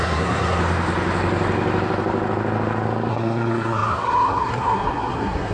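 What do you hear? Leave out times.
Scania 164L 580's 16-litre V8 diesel pulling hard through the gears as the truck accelerates past: the engine note climbs in each gear and drops at three gear changes.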